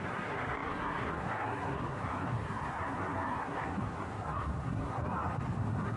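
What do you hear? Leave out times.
Steady outdoor rushing noise of wind and open-air ambience at the runway.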